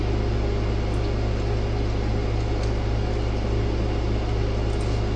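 Steady low electrical hum with room noise, and a few faint small clicks from a hand crimping tool being handled.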